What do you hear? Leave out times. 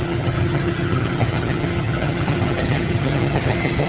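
Empty ballast hopper wagons of a freight train rolling past: a loud, steady rumble with the wheels clicking over rail joints.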